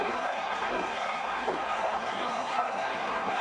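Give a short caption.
A man making a speech over a public-address system to a large outdoor crowd.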